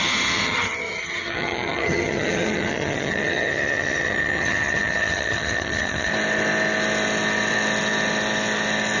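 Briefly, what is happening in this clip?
Cordless stick vacuum running over carpet: a steady motor whine with several tones that steps in pitch a few times as the powered floor head is pushed along.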